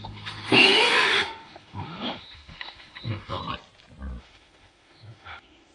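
Pigs vocalising: one loud squeal about half a second in, then a series of short grunts.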